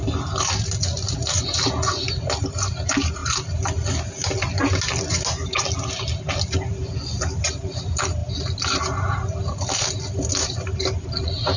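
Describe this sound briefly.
Wet eating sounds heard close up: irregular chewing, lip smacks and finger-licking clicks of someone eating pizza by hand, over a low steady hum.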